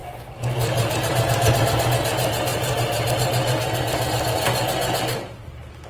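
Electric sewing machine stitching a short seam at a steady, fast speed, starting about half a second in and stopping about a second before the end.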